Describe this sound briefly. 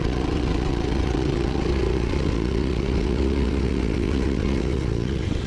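Go-kart engine heard from on board, running hard around the track. It dips briefly a few times, as the throttle is lifted for corners, and its pitch rises again as it picks up speed.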